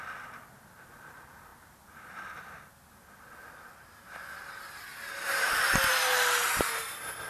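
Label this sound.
model jet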